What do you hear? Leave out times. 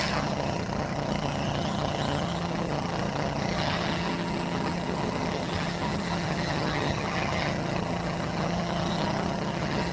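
Go-kart engine running hard, heard from onboard the kart, its pitch shifting as it goes through the corners.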